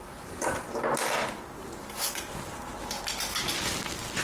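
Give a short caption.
Yellow trigger spray bottle spritzing hair.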